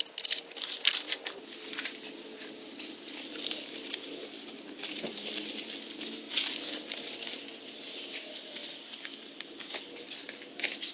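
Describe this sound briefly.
Camping gear being packed by hand: bags and gear rustling and crinkling in a busy, irregular stream of crackles.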